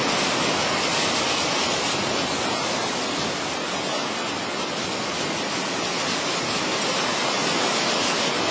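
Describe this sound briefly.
Ocean surf: a steady rushing wash of breaking waves that slowly swells and eases.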